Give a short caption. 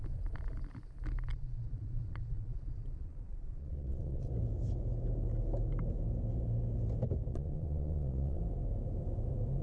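Pickup truck driving over soft sand, heard from inside the cabin: a loud low engine and tyre rumble.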